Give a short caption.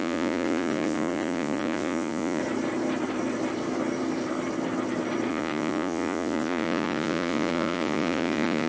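A few knocks.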